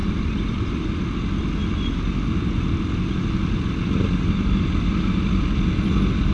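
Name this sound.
motorcycle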